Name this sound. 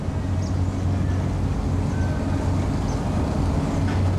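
mechanical hum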